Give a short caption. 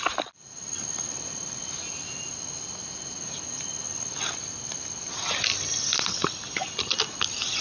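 Steady high-pitched drone of insects in the surrounding vegetation, with a few sharp clicks late on.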